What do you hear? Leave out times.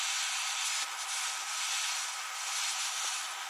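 MAPP gas hand torch burning with a steady hiss as it heats a small steel punch toward a non-magnetic glow for hardening.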